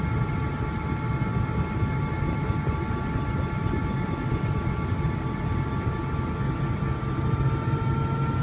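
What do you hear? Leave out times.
Helicopter turbine engine and rotor running, heard inside the cabin: a steady heavy thrum under a high turbine whine of several tones.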